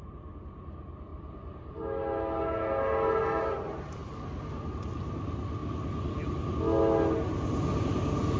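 A CSX freight train's lead diesel locomotive sounds its multi-note air horn for the road crossing: one long blast of about two seconds, then a short blast about three seconds later. Underneath, the rumble of the approaching locomotives grows steadily louder.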